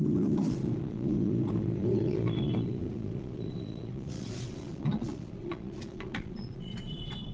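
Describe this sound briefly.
HP Smart Tank 530 inkjet printer's internal motors whirring and clunking as it initializes after its print-head cartridges are installed.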